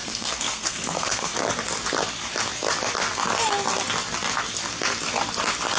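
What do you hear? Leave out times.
Indistinct human voices talking in the background, mixed with frequent crinkling and clicking crackles.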